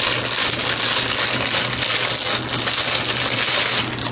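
Packaging crinkling and rustling in several bursts as a battery charger is unwrapped, stopping shortly before the end.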